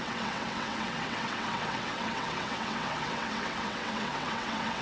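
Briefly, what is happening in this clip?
Food processor motor running steadily at a constant pitch while olive oil is drizzled through the feed tube, emulsifying a chimichurri herb sauce.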